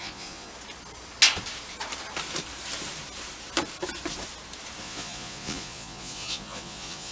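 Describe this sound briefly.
Scattered knocks and clicks of hands handling plumbing fittings and tools on a plywood workbench.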